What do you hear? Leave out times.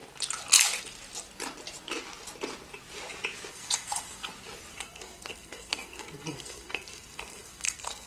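Close-miked eating of meatballs and noodles in spicy broth: wet chewing, smacking and slurping sounds coming in quick irregular clicks.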